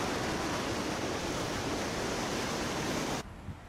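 Ocean surf breaking against a rock jetty: a loud, steady rush of water that cuts off suddenly near the end.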